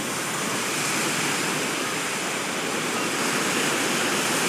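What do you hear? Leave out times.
Ocean surf.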